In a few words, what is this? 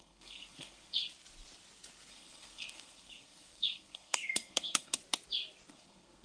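birds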